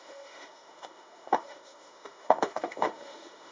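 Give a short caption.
Scattered light clicks and knocks of a plastic power-steering fluid reservoir, a Volga 3110 part, being handled and pressed into its holder, with rubber hoses moved about.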